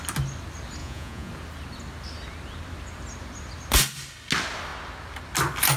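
A single suppressed .308 Winchester rifle shot from a Remington 700 fitted with an AAC 762-SDN-6 suppressor: one sharp report about four seconds in, with a short echoing tail. About half a second later comes a second, smaller crack, the bullet striking the dirt berm downrange, which can sound like a sonic crack. A few clicks follow near the end.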